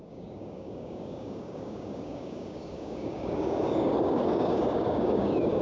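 Ocean waves and surf fading in from near silence and swelling to their loudest about three and a half to four and a half seconds in, with a few faint high gliding cries above the wash.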